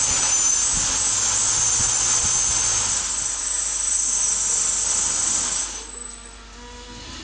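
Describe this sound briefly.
Small quadcopter's four electric motors and propellers running with a high whine and rushing air, the pitch wavering with the throttle.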